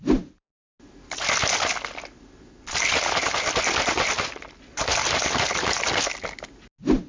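Plastic squeeze bottles of pancake batter shaken hard in three bursts of a second or more each, a fast dense rattle, to mix food colouring into the batter. A short knock comes just before the first burst and another after the last.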